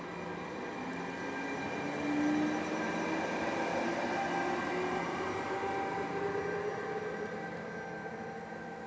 Via Gioacchino Rossini, Cantù Asnago CO, Italy - Train station with train announcement.
High speed train incoming, then an announcement on the loudspeaker, sounds of road works, an airplane and a second train.
Recorded on a Zoom N5. Low-pass filter.
ig@abandonedsounds